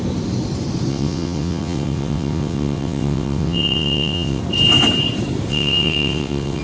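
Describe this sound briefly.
Chengdu Metro Line 17 train at a station: a steady low rumble.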